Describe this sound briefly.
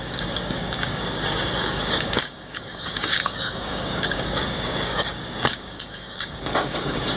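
Snap-off craft knife slicing through paper on a cutting mat: irregular scratchy strokes and sharp ticks of the blade, with the paper rustling now and then as the sheet is shifted.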